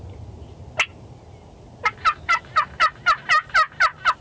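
Turkey call sounding a lonesome-hen yelp sequence: one yelp, then a quick run of about ten loud yelps, roughly four a second, each falling in pitch.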